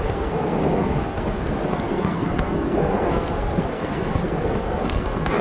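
Steady rushing of a shallow forest stream mixed with wind on the microphone, with a few faint clicks from hands handling a small fish.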